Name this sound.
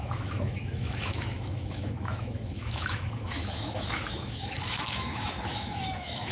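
water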